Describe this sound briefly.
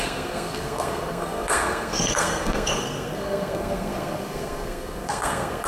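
Table tennis ball clicking off the rackets and the table in quick runs, each hit with a short high ping. It plays as two rallies.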